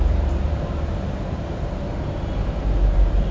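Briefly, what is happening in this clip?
A steady low rumble of background noise, swelling a little now and then, with a few faint scratches and taps of chalk on a blackboard as a drawing is made.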